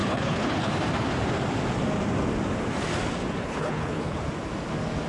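Small waves breaking and washing over a shallow rocky reef shoreline, a steady surf hiss that eases gradually, with wind buffeting the microphone.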